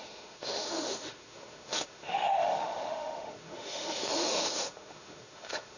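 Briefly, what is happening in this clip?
A person slurping hot ramyeon noodles off chopsticks in three noisy pulls.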